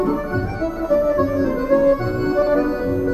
Anykščiai, Lithuania, train station
waiting for a tourists train
31 August 2014, 10:50